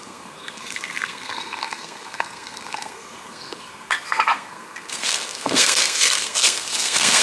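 A hot drink poured from a small camping pot into a wooden kuksa cup, a faint trickle, then a few light clicks. Louder crackling of dry leaves underfoot follows in the last few seconds.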